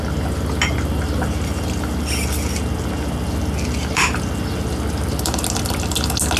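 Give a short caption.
Scattered sharp clicks and knocks of bottles, containers and utensils being handled over a pot, over a low steady hum.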